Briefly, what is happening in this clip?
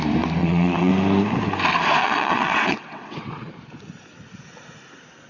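Car engine revving up and down as the car drifts.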